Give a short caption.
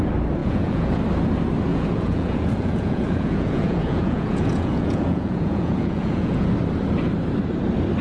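Wind buffeting the camera's microphone on an exposed rooftop.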